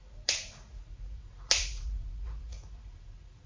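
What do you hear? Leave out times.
Scissors snipping through metal rhinestone chain trim.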